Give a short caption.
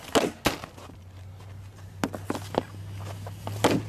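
A run of hockey shots.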